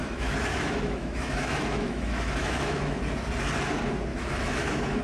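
Roots-supercharged 572 cubic inch big-block Chevy V8 running at a fast idle of about 1,600 rpm, loud and steady with a rhythmic lope about twice a second.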